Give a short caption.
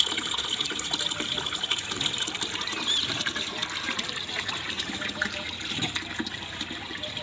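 Water gushing from a hose into a partly filled plastic water tank, a steady splashing fill.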